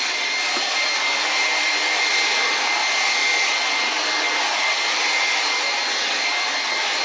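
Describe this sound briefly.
Handheld hair dryer blowing steadily, a rush of air with a thin steady high whine.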